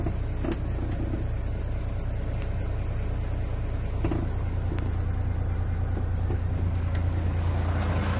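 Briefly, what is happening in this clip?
Mitsubishi Fuso Fighter's 6D17 six-cylinder diesel engine running steadily.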